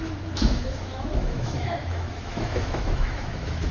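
Indistinct voices and room noise of a jiu-jitsu gym during grappling, with one sharp thump about half a second in.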